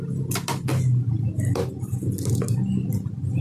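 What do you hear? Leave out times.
Hands working on a disassembled Xiaomi Redmi 4A phone: a handful of sharp clicks from the screwdriver and small plastic and metal parts.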